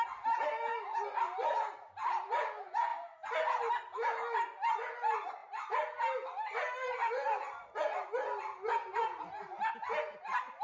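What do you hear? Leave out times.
Several small dogs howling together in a ragged chorus, their overlapping voices rising and falling, with yips and barks mixed in. The chorus breaks off briefly a few times and starts again.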